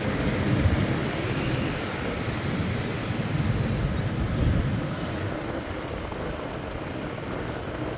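Street traffic noise, a steady low rumble of passing vehicles that eases off a little after about five seconds.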